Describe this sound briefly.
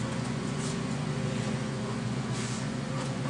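Sparring sounds of two people, one in boxing gloves: scattered short slaps and scuffs of gloves, hands and feet on a stone patio.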